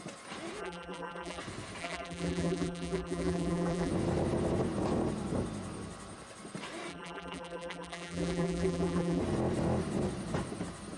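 Starter cranking a 1988 Mazda RX-7's turbo rotary engine on a jump start, in two long bursts a few seconds apart, without the engine catching.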